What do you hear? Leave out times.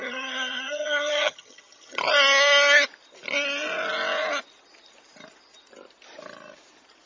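Warthog distress squeals: a string of loud, high, pitched squeals.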